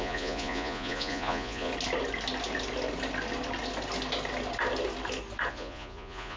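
Water running and splashing out of a disconnected pipe fitting on a hot-water tank as the line drains, with two sharp knocks near the end.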